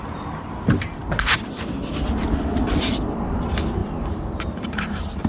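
Rubbing and scraping handling noises with a low rumble, broken by several sharp clicks and ticks.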